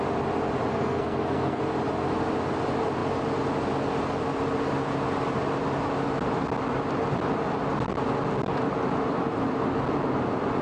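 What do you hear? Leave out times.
Inside-cabin running sound of a Suzuki Every kei van with Auto Gear Shift and its 660 cc three-cylinder engine, cruising at steady highway speed. The engine drones with several steady tones over constant tyre and road noise.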